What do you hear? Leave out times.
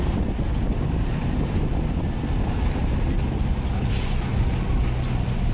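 A moving bus's engine and road rumble with wind rushing past the open window.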